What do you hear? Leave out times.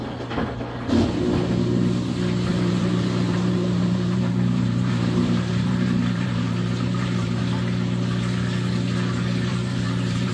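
Maytag washing machine running.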